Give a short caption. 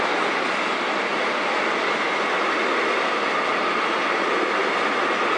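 Freight train of container flat wagons loaded with tank containers rolling past at speed: steady noise of wheels on the rails, with no break.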